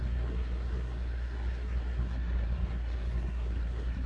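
A steady low hum with several held tones underneath, even in level throughout, with no clicks, knocks or ratchet sounds.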